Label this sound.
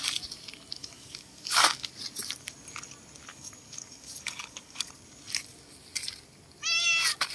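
cat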